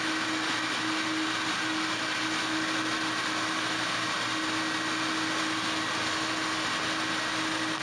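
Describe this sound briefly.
CAMaster Hurricane vacuum pump running steadily, a constant rushing hiss with a steady hum, as it draws vacuum through the router table's spoil board to hold parts down.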